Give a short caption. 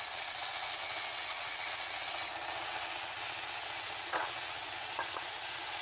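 Band sawmill running, its narrow blade cutting lengthwise through a large wood slab.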